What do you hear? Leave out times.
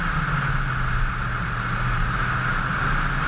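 VW Golf GTI Mk2 8V's 1.8-litre four-cylinder engine running under way, its low drone shifting up and down in pitch several times with throttle and gear changes, under a steady rush of wind and road noise.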